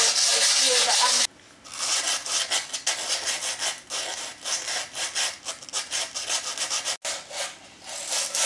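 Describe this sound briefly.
Rapid scraping strokes rubbed along the edge of a skateboard deck's grip tape to smooth the edge.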